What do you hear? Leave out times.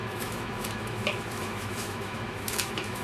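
Scissors repeatedly snipping through bundled acrylic yarn to trim a pompom into shape: a run of short, sharp snips at an uneven pace.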